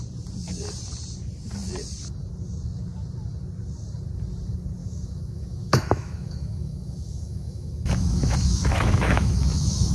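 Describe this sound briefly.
Outdoor chorus of insects chirping in a steady, evenly pulsing drone, over a low rumble.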